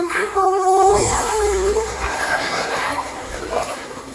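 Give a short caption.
A young girl's voice over a microphone and PA, with a few drawn-out notes.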